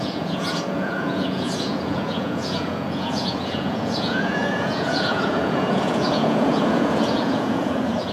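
House sparrows chirping: a run of short, high chirps, about two or three a second, over a steady outdoor background hiss.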